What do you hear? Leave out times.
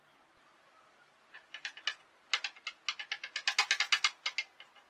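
Skeleton marionette's feet and limbs clattering on the stage floor as it dances.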